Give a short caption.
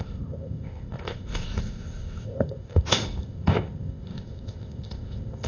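Clear adhesive tape being pulled off the roll, torn and pressed down over a plastic syringe.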